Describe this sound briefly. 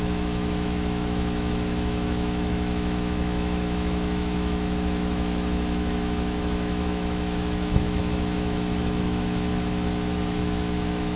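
Steady, low-level electrical hum made of several steady tones over a faint hiss, with a few faint clicks scattered through.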